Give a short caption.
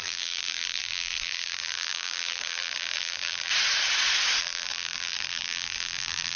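Model passenger train running on its track, with a steady hissing rattle from its motor and wheels.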